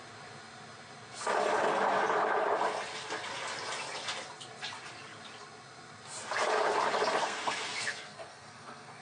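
Whirlpool water heater clunking and rushing as water is drawn, twice: each burst starts suddenly with knocks, runs loud for about a second and a half, then trails off. It does this whenever a hot or cold tap is turned on.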